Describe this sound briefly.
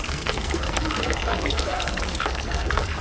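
Water trickling steadily from a bamboo spout into a stone water basin, with voices in the background.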